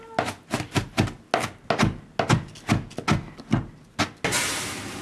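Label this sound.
knife chopping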